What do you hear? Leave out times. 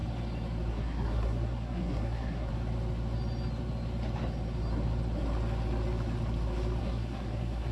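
Diesel engine of a JCB 3DX backhoe loader running steadily as the backhoe digs earth and loads it into a tractor trolley, with the tractor's engine running alongside. A few sharp knocks from the bucket and dropping rocks and soil come through.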